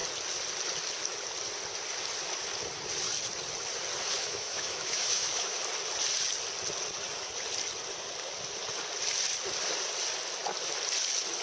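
Steady rush of wind buffeting the microphone over the sound of choppy river water from a moving boat.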